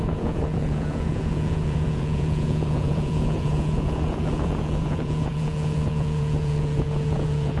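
Outboard motor of a small river boat running at a steady speed under way, one unchanging engine note, with wind buffeting the microphone.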